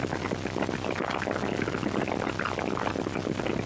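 Wind buffeting the microphone in the open, doors-off cabin of a helicopter in flight: an irregular, crackling rush, with a faint steady drone of the helicopter underneath.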